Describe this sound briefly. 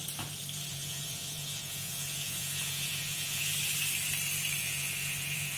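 Onion paste sizzling as it fries in hot mustard oil in a nonstick pan, stirred with a wooden spatula.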